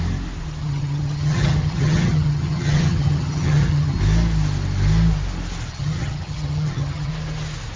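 A long-tail boat's engine running as the boat moves along the canal, growing louder in uneven swells through the middle before settling back to a steady drone.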